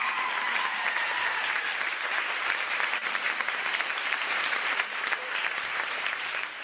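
Audience and cast applauding: dense, steady clapping that fades out near the end.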